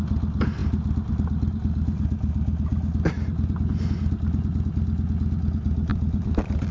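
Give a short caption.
Buell XB9R's air-cooled V-twin engine running at low, steady revs with a pulsing rumble and wind rushing past.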